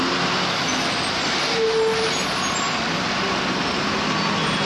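Road traffic in a jam: lorries and other vehicles running steadily on a wet road, with one short beep about two seconds in.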